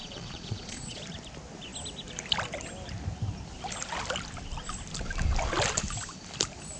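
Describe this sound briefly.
Lake water lapping and sloshing at the shoreline rocks.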